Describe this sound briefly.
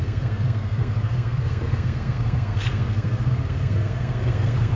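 Motorcycle engine idling steadily at a standstill, a low even hum.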